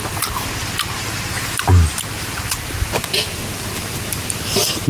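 Wet mouth clicks and smacks from someone eating sour mango, with a brief low "mm" about two seconds in. Near the end comes a loud, long held vocal groan that falls slowly, a reaction to the sourness.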